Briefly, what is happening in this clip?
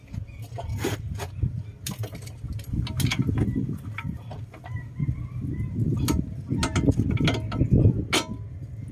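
Metal tools and suspension parts clinking and knocking as a car's front hub and steering knuckle are worked on by hand during a CV joint replacement. Sharp clicks are spread through, over duller knocks and handling noise.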